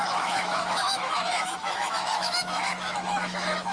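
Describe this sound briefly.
A large flock of greater flamingos calling continuously, a dense chatter of many overlapping calls.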